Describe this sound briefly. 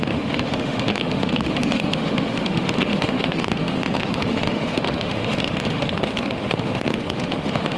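Rain and a rushing flooded river: a continuous wash of noise with many small ticks scattered through it.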